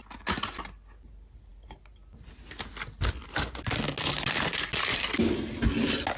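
Household objects being handled and put away in plastic storage crates: a few scattered clicks, then a busier clatter of knocks and rattles from about two and a half seconds in.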